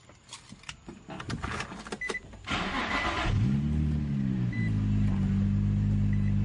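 A few clicks, then a brief crank, and the Infiniti G35's V6 catches about three and a half seconds in. Its revs flare up and drop back to a steady, even idle. It is running smoothly again now that new spark plugs and ignition coils have cured the misfire.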